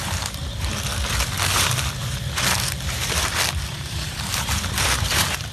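Footsteps crunching through dry leaf litter and grass at a walking pace, a crunch roughly every second.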